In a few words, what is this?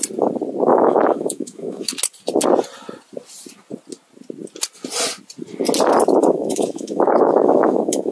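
climbing gear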